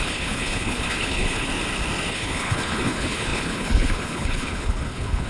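Surf washing against coastal rocks, heard as a steady rushing hiss, with wind on the microphone; from about three and a half seconds in, irregular low thumps buffet the microphone.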